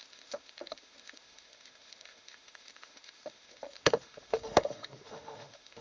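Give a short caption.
Underwater sound picked up by a diving camera: a string of sharp clicks and knocks.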